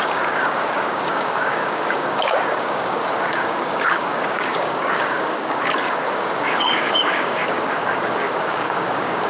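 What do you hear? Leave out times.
Small waves washing over a pebble shore, a steady hiss, with scattered short calls from sea birds.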